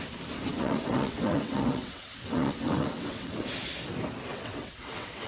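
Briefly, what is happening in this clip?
A soapy sponge loaded with Xtra Pine cleaner suds being squeezed and worked in a rubber-gloved hand over a basin of foam: wet squelching and crackling lather.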